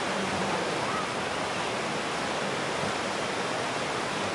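Whitewater rapids of a canoe slalom course rushing steadily, a dense even roar of churning water.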